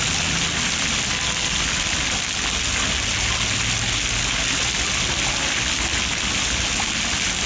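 Fountain water jets splashing steadily onto a wet stone basin, a continuous even hiss of falling water.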